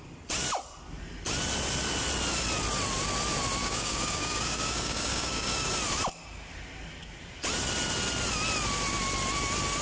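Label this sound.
power tool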